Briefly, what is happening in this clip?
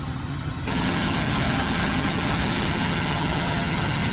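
A John Deere tractor's diesel engine runs steadily under load as it pulls a John Deere 468 round baler through hay windrows.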